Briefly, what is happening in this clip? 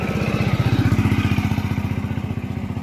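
Engine of a passing motor vehicle running with a fast, even beat.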